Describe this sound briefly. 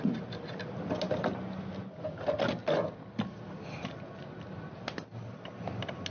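Irregular clicks, taps and scrapes of hands and a screwdriver working on a water pump's plastic pressure controller and its fittings.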